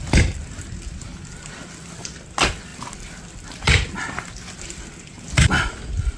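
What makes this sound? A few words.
pickaxe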